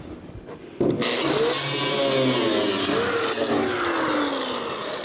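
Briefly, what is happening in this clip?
Cut-off wheel cutting into the old steel of a quarter panel. Light knocks and taps of the tool on metal come first.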